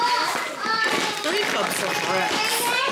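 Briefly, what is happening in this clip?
Children's voices, talking and calling out in high pitch.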